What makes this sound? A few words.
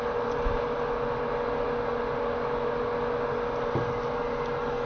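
fan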